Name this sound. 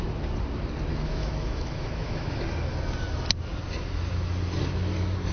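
road traffic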